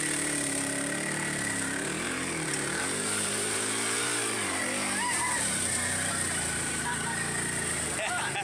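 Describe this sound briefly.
Side-by-side UTV engine running under load, revving up and falling back several times as it is driven along a flooded trail.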